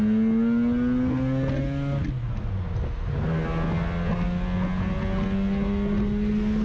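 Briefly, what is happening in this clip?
Rotary engine of a rotary-swapped pickup truck accelerating through the gears, heard from inside the cab.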